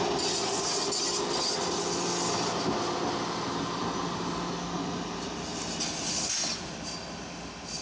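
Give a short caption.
Vivarail Class 230 diesel-electric train, converted from London Underground D78 stock, running past on the rails with repeated high-pitched wheel squeals.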